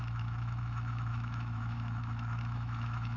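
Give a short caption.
Honda Transalp's V-twin engine running steadily at road speed.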